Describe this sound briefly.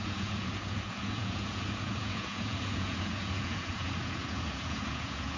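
John Deere combine harvester running under load as it cuts an oilseed crop: a steady engine drone with the noise of its header and threshing works.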